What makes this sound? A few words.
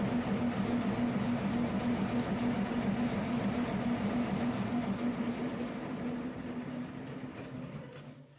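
diesel locomotive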